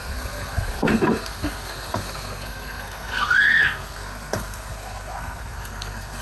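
Grated carrots and freshly added milk sizzling in a nonstick wok while a plastic masher stirs and presses them, knocking against the pan a few times. A short squeak that rises and falls sounds about three and a half seconds in.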